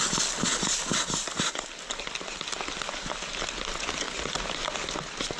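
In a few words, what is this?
salt shaker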